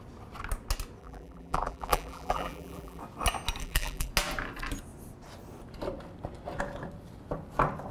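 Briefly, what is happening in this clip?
Hand tools clinking and tapping against metal parts of a motorcycle's rear end.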